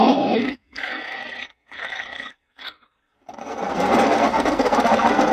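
Pillar drill power-tapping a 9/16 UNF thread into a steel leaf-spring shackle plate, sped up to four times speed: four short bursts of the drill and tap, then from about halfway a continuous fast mechanical run as the tap cuts.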